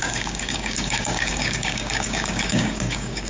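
Metal fork stirring a wet mashed-banana and sugar mix in a cut-glass bowl, with quick irregular clicks and scrapes of the fork against the glass.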